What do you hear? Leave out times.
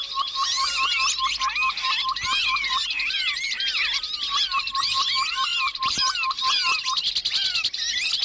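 Bird-lure recording of grey-headed babbler calls: a dense chorus of many overlapping high chirps, over a fast run of short notes on one low pitch that stops briefly a few times and starts again.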